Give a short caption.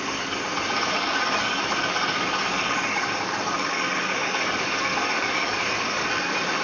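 Flywheel facing machine resurfacing a spinning flywheel, a belt-driven grinding head working across its face. A steady, loud grinding hiss runs over the whir of the machine's motor and drive.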